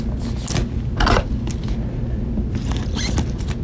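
Soft scrapes and light rustles of a trading card being handled and slid into a plastic sleeve and holder. Brief sliding sounds come about a second in and again a little after three seconds.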